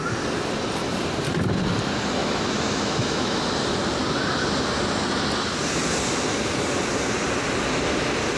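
Steady rushing wind noise, with one sharp thump about a second in.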